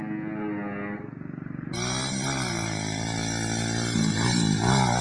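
Small pit bike engine running and revving, its pitch rising and falling with the throttle. The sound changes abruptly about one and a half seconds in, becoming a little louder and fuller, where a new clip begins.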